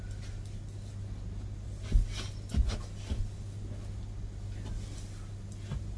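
A few soft thumps and rustles as long hair is flipped and handled, the loudest two about one and a half and two and a half seconds in, over a steady low hum.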